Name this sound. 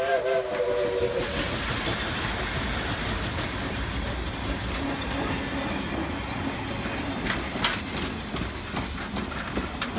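steam train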